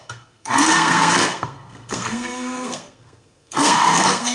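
Immersion blender run in three short pulses, puréeing a small batch of tomato, olive-oil and lemon sauce. Each pulse is a steady motor whine with a hiss. The second is quieter, and the third starts near the end.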